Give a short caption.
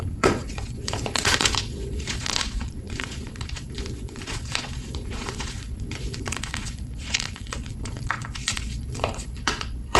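Hands crumbling and squeezing blocks of gym chalk in a bowl of loose chalk powder: soft, gritty crunching and crumbling, with a few sharp snaps as pieces break off.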